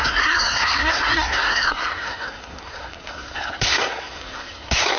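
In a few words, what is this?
goose flock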